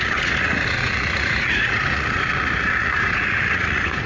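Small electric motor of a battery-powered Trackmaster toy train whirring steadily, then cutting off about four seconds in, with a few sharp plastic clicks.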